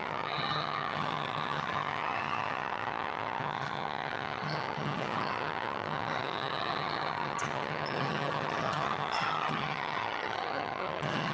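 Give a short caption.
Volleyball being played in a large hall: scattered sharp ball contacts and short sneaker squeaks over a steady, loud din of many voices from players and spectators.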